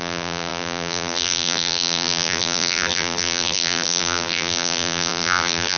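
Milk poured in a thin stream from a small metal jug onto white chocolate chips in a glass bowl, splashing and trickling for about five seconds; it starts about a second in and tapers off near the end.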